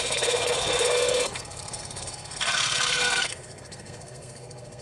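A 16-inch variable-speed scroll saw running and cutting a wooden board, its blade chattering rapidly up and down. The cutting is loudest for the first second and a half and again briefly about three seconds in.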